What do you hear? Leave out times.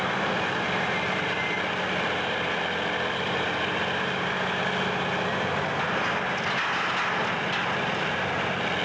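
Diesel engine of a cable-operated Menck crawler crane running steadily under load while it works its boom in demolition.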